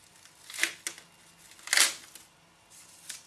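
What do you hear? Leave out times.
Thin plastic wrapping crinkling and rustling in short bursts as it is peeled and pulled off a small cylindrical device, with several sharp crackles.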